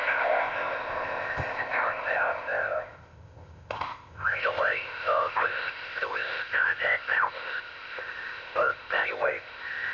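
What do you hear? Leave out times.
A ham operator talking over a two-meter FM repeater, heard through a VHF radio's speaker as thin, band-limited speech over steady hiss from a weak, distant signal.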